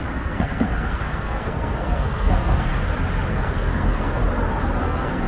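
Steady city traffic noise: a continuous low rumble of road traffic on a busy bridge, without distinct separate events.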